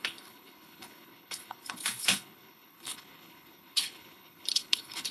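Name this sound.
keyboard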